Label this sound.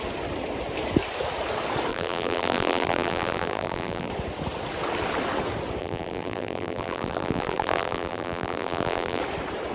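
river waves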